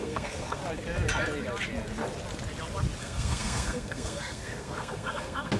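Distant, unclear voices of players and spectators calling out across an open soccer field, over a low wind rumble on the microphone, with one sharp knock near the end.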